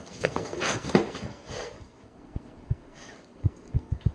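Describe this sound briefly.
A dog playing with a toy on a rug: scattered scuffles and rustles.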